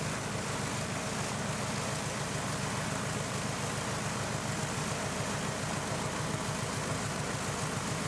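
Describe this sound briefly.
Radial aircraft engine on a trailer-mounted test stand, running at a steady speed with its propeller turning: a loud, even engine note with a rapid firing pulse.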